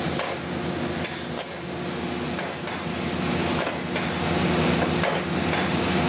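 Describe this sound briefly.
Paint striping truck's machinery running steadily: a constant hum with a fast, even clatter and a hiss of air or spray over it.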